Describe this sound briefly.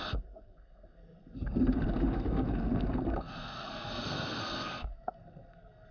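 Underwater, a scuba diver breathing through a regulator.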